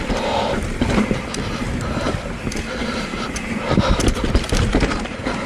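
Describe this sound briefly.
Cube Stereo 170 Race full-suspension mountain bike descending a dirt trail: tyres scrubbing and crunching over dirt and roots, with constant clatter and knocks from the chain and frame over bumps.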